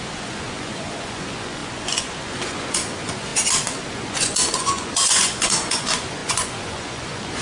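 Stainless-steel mixer beaters clicking and clinking against each other and a threaded steel rod as they are handled. A string of short, sharp ticks starts about two seconds in, and the loudest comes just past the five-second mark.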